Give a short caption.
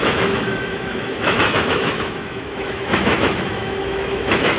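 A double-stack intermodal freight train rolling past.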